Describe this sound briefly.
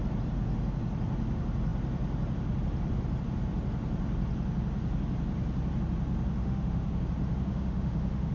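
Tractor-trailer's diesel engine and road noise while driving at a steady speed.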